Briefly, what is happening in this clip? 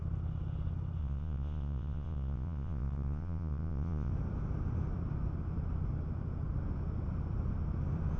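Honda 650 motorcycle engine running steadily at cruising speed, heard from the bike itself with an even rush of wind and road noise.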